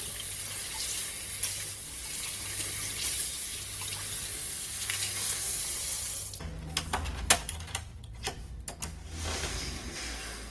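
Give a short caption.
Kitchen tap running into a stainless steel sink while something is rinsed and rubbed under the stream by hand.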